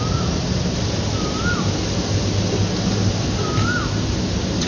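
Three short bird calls, each a brief note that rises and then drops, about two seconds apart, over a steady background hiss. A single sharp click near the end.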